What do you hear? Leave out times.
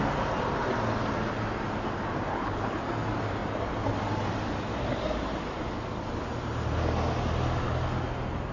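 Road traffic noise: a steady wash of passing vehicles with a low engine hum.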